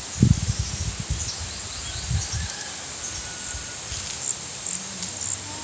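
Rural outdoor ambience: irregular low rumbling on the microphone, loudest about half a second in, with faint, short, high-pitched chirps of insects.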